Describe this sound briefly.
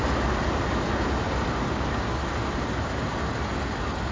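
Norfolk Southern freight train rolling past: a steady rumble of the cars' wheels on the rails that eases slightly.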